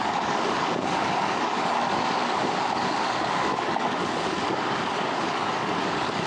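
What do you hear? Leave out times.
Steady road and tyre noise with wind rush, heard inside a car's cabin travelling at freeway speed.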